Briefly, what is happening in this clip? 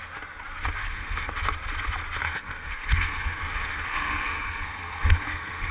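Helmet- or bike-mounted action camera riding a BMX bike around a dirt track: wind rushing over the microphone, tyres rolling on packed dirt, and irregular low thumps and a few sharp knocks as the bike goes over the rollers and jumps.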